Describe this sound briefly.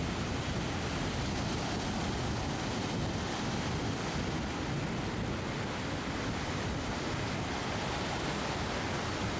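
Ocean surf breaking and washing up on a sandy beach: a steady, unbroken rush of waves.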